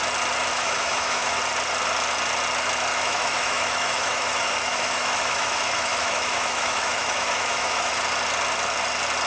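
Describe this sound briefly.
A 16mm film projector running: a steady, unchanging mechanical running noise with a few constant hums.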